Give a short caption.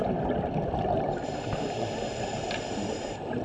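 A scuba diver breathing through a regulator underwater.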